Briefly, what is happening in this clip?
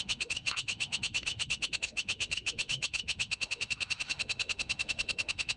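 Walang kecek, a bush cricket (katydid), singing a continuous, rapid pulsed trill with a high, ringing pitch, unbroken throughout.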